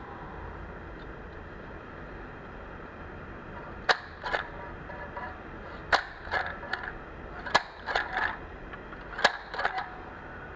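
Handheld stapler-type mini sewing machine clicking as it is squeezed to make each stitch: about a dozen sharp metallic clicks in uneven groups, starting about three and a half seconds in and stopping near the end, over a steady background hiss.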